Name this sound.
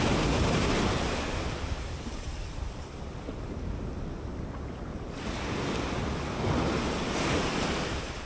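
surf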